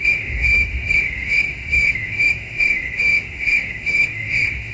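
A cricket chirping steadily, one high chirp repeated evenly about three times a second.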